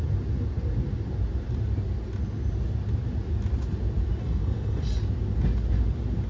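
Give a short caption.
Passenger train running: a steady, loud low rumble.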